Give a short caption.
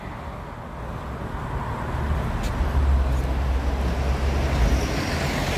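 BMW M4's twin-turbo straight-six idling and revving, with several loud, sharp bangs.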